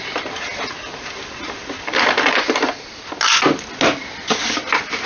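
Scattered clicks and rattles of a socket ratchet and small Torx screws being handled on a workbench, starting about one and a half seconds in, with a sharp knock about three and a half seconds in.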